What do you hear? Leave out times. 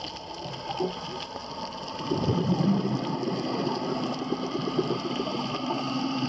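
Underwater sound of a scuba diver's regulator.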